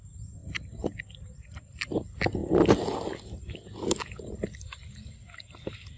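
Macaques eating corn on the cob close to the microphone: a run of crisp bites, crunches and small smacks, with a louder crunch about three seconds in.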